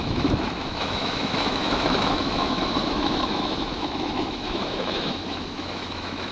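Wind rushing over a body-worn action camera's microphone during a downhill run on a groomed ski piste at about 25 km/h, with the hiss and scrape of gliding over packed snow. A faint steady high whine runs underneath.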